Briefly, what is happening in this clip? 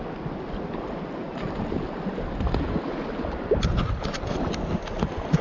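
Fast, shallow river water rushing over rocks close to the microphone, a steady hiss.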